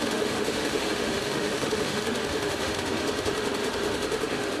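Bernina sewing machine stitching at a fast, steady speed, sewing cord down onto fabric.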